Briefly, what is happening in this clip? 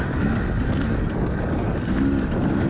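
Enduro dirt bike engine being ridden hard, revving up and down over and over as the throttle is worked on a rough trail.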